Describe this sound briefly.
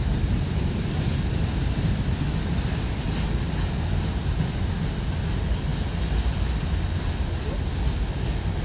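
A long freight train of boxcars and autoracks rolling past, giving a steady, even rumble of wheels and cars on the rails.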